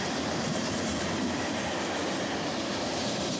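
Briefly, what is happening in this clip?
A freight train of covered hopper cars rolling past close by: loud, steady rumble and clatter of steel wheels on the rails.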